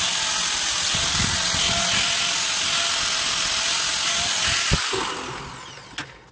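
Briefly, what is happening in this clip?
Ingco angle grinder grinding down a weld bead on a steel bench vise jaw.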